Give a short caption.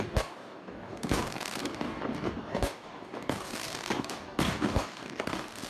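Aerial fireworks going off thick and fast: a constant run of sharp bangs and crackling bursts with no pause.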